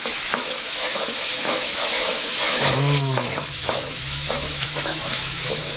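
Baby octopus and sambal chili paste sizzling in hot oil in a wok while a wooden spatula stirs and scrapes through it, with frequent light knocks of the spatula against the pan.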